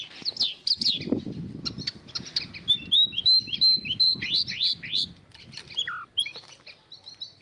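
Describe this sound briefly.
Long-tailed shrike (cendet) singing: fast runs of short, scratchy chattering notes mixed with brief clear whistles.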